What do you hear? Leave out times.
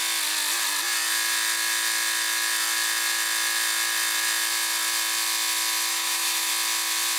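Tractor-loader backhoe engine running steadily as a thin, buzzy drone with no bass.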